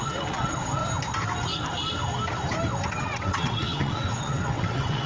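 A rapidly warbling, siren-like tone that rises and falls several times a second, over a steady street din.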